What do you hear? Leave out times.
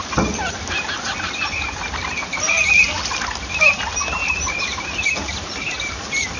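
A flock of birds calling at once, a steady dense chatter of many short high calls with no single call standing out.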